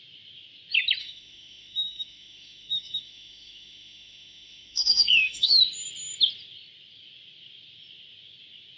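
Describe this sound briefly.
Yellow-breasted bunting singing.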